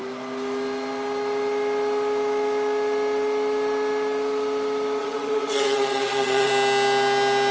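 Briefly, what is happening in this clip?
A few light clicks and one sharp knock.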